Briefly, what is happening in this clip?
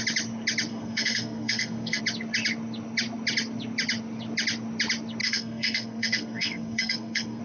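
Hummingbird calling.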